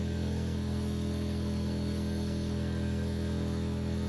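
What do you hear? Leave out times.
Small portable generator engine running steadily while powering an electric heat gun.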